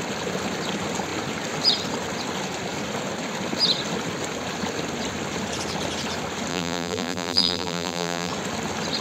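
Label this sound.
bird call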